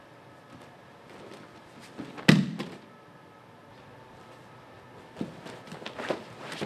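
A few dull thuds from karate partners drilling techniques: one loud thud about two seconds in, then a run of lighter knocks and a second thud a few seconds later.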